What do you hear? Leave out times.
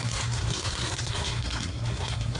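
Plastic packaging crinkling and rustling as it is handled. A few scattered crackles come first.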